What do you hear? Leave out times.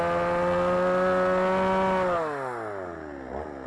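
Gas chainsaw cutting small stumps at ground level in sand.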